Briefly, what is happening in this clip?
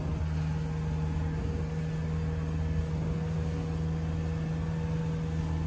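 Motorboat engine running steadily at speed while towing, a constant low drone, with the rush of water from the wake.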